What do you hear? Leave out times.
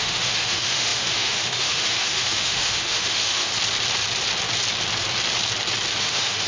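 Heavy rain pelting the windshield and roof of a moving car, heard from inside the cabin as a steady hiss, with the car's low steady road noise underneath.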